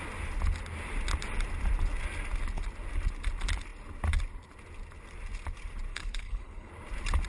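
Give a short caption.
Wind rumbling on a helmet camera's microphone during a mountain-bike descent, with tyres running over dirt and gravel and the bike rattling and knocking over bumps.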